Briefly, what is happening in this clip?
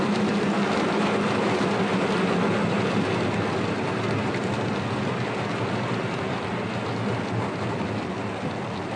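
Heavy rain and wet-road tyre noise heard from inside a moving car's cabin, a steady wash that grows gradually quieter as the car slows into the parking area.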